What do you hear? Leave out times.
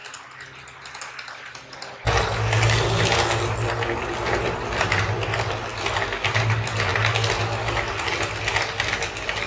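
HO-scale model train of LHB coaches pulled by a WAP-7 electric locomotive model running on the layout track, its wheels clicking and rattling over the rails.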